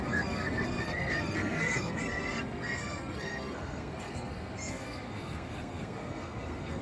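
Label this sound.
seagull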